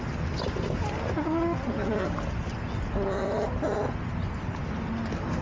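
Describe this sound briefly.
Backyard hens clucking in short, low calls.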